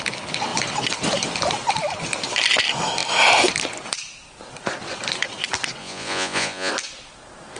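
Nunchucks swung through a continuous demonstration: a run of sharp clicks and clacks from the sticks and their link, with a rushing swish of air about two to three seconds in.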